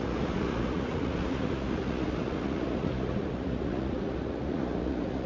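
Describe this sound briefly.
Steady rush of ocean surf breaking and foaming over rocks, with wind rumbling on the microphone.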